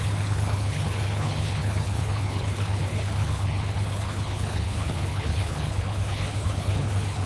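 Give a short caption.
A motorboat engine drones steadily while running at speed, over a loud rush of wind and water.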